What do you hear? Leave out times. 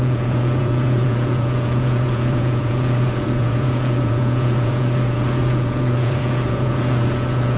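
Yamaha WaveRunner VX110's four-stroke four-cylinder engine running at a steady cruise.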